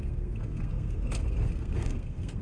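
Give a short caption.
Fiat Panda 4x4 running, heard from inside the cabin: a steady low rumble of engine and road noise with a few short knocks and rattles.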